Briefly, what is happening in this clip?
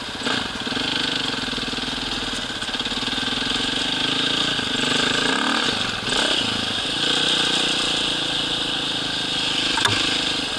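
Enduro dirt bike running while it is ridden over a gravel track, heard from the bike itself.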